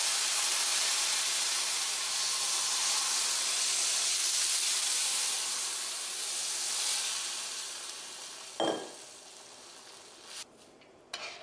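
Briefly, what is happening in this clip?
Loud sizzling hiss as water is poured onto semolina roasted in hot ghee in a stainless steel pan.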